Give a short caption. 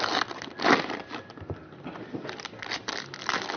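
Foil trading-card packs being torn open and crinkled by hand.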